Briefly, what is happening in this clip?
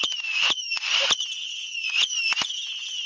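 A ground fountain firework spraying sparks, with a high whistle that keeps restarting, each time with a short downward swoop, over many sharp crackling pops and bursts of hiss.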